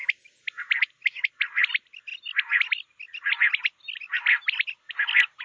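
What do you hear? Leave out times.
Common quail calling in a lure recording.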